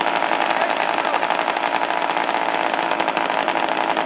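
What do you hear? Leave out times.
Radio-controlled model aircraft engine running at high revs.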